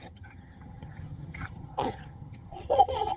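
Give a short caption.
Short bursts of a person's laughter: three of them.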